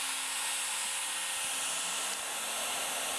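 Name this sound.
CNC router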